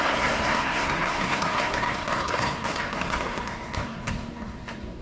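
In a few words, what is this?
audience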